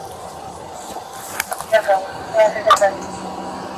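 Indistinct voices talking over a steady background noise, with a few sharp clicks.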